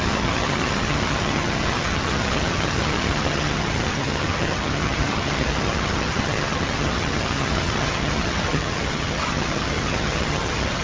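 Steady rush of a mountain waterfall cascading over rock, with a few brief low thumps on the microphone.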